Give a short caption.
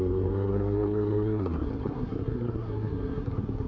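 BMW R1200GS boxer-twin engine running while riding, its pitch rising and falling with the throttle. There are several brief dips in the engine note along the way.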